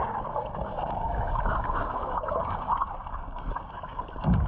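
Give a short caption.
Underwater sound picked up through an action camera's housing: muffled, continuous gurgling and rushing water, with a few brief louder knocks.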